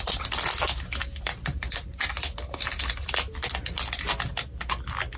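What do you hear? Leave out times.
Foil booster-pack wrapper crinkling and crackling in the hands as an irregular run of quick, sharp crackles, while the pack is handled and worked at to get it open.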